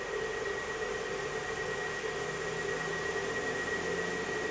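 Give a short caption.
Steady drone inside the passenger saloon of a Pesa ATR220 diesel multiple unit.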